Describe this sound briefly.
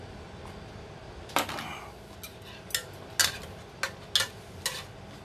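Metal chopsticks clinking and tapping against a metal ramen pot as noodles are stirred and lifted.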